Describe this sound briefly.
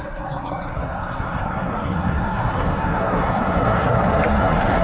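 Road traffic.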